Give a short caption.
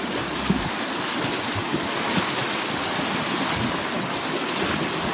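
Horses wading across a river: water rushes and splashes steadily around their legs, with many small sharp splashes throughout.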